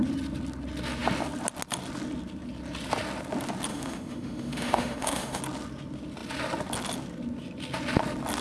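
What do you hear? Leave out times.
Wet charcoal slabs crumbled and squeezed by hand in a basin of water: gritty crumbling and crunching mixed with water sloshing and splashing, in irregular surges as the fingers work the pieces.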